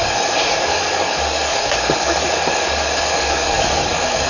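Steady hiss of pressurized Coleman 290A liquid-fuel lanterns burning, with a couple of faint clicks about two seconds in.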